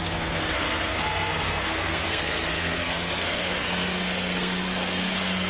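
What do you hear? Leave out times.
Pulling tractor's diesel engine running flat out under heavy load as it drags a weight-transfer sled down the track: a loud, steady drone whose pitch wavers slightly.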